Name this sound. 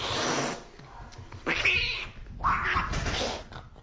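cat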